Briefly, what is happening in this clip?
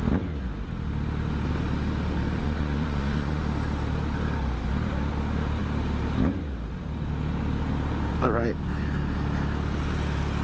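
Kawasaki Z900 inline-four engine with an aftermarket exhaust, heard from the rider's seat while riding in traffic. Its note holds steady.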